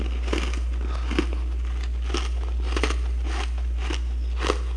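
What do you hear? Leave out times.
Chunks of freezer frost being bitten and chewed.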